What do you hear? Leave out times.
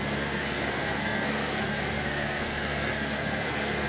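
Cessna 152's four-cylinder Lycoming engine and propeller droning steadily in cruise flight, heard from inside the cabin over a constant rush of air noise.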